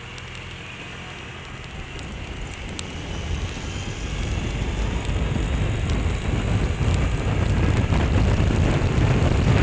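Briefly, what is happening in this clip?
Suzuki Burgman scooter's engine running steadily at low speed, heard from the handlebar.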